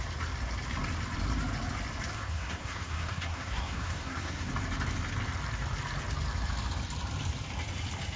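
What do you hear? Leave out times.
Steady low rumble with rushing water as water is drained out of a catfish nursery pond to lower its level to 40 cm.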